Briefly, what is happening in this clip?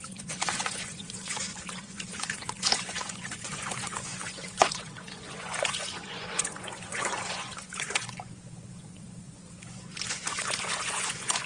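A chunk of red dirt crumbled by hand into a tub of muddy water: wet clumps and grit dropping and splashing, with steady trickling and sloshing.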